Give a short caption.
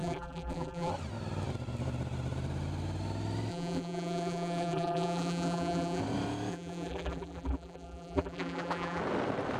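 Motorcycle engine pulling away, its pitch rising again and again as it goes up through the gears.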